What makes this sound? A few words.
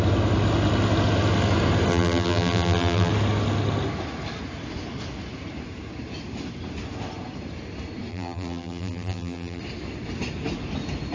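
freight train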